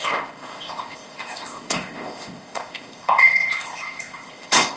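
Handmade topwater lure with spinning arms pulled across the water of a bathtub, making light irregular splashes and drips. About three seconds in there is a louder splash, followed by a thin steady high tone lasting over a second, and another sharp splash near the end.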